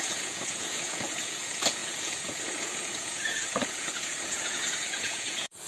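Footsteps on a bamboo footbridge, with a few sharp knocks from the bamboo poles about two seconds apart, over a steady high-pitched background hum; the sound drops out for a moment near the end.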